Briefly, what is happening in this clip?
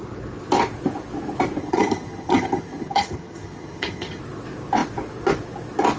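Small screwdriver working the screw terminals of a solar charge controller, giving a series of light, irregular clicks and ticks as the terminal screws are turned.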